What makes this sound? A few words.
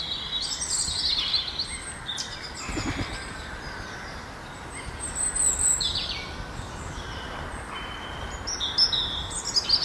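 animal chirps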